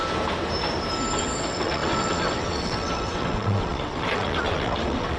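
Steady mechanical rumble of heavy machinery running, with thin, high metallic squeals over it and a few sharp clicks.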